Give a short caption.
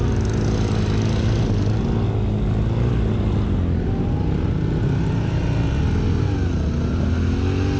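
Enduro motorcycle engine running while riding, its pitch rising and falling again and again with the throttle.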